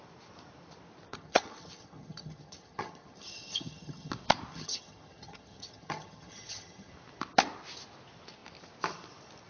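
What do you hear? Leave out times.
Tennis balls struck with a racket on a hard court.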